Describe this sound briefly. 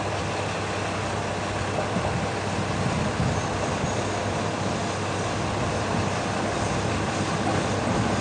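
Tsugaru Railway Tsugaru 21 diesel railcar standing with its engine idling, a steady hum.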